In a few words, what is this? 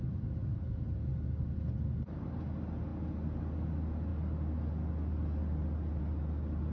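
vehicle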